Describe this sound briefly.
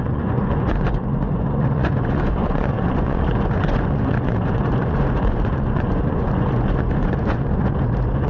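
Longboard wheels rolling on city pavement: a steady, loud rumble with frequent short ticks and knocks.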